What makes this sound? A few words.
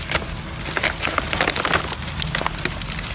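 tarp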